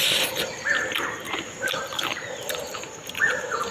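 Someone eating a ripe mango: wet biting and sucking sounds, with two sharp clicks about one and two seconds in. Short chirps run in the background.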